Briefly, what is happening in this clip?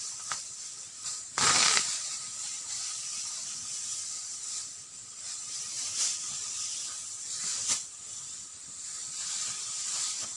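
Dry cogon grass rustling and swishing in short bursts as it is cut and gathered by hand.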